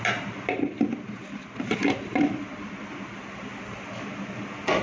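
Kitchen things being handled and set down on a counter while preparing to roll spring rolls: about nine short knocks and taps, bunched in the first second, around two seconds in, and near the end, over a steady low hiss.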